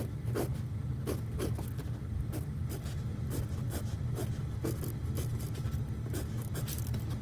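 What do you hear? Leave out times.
A pencil drawing on paper in many short, irregular strokes, loosely tracing over the lines of a sketch.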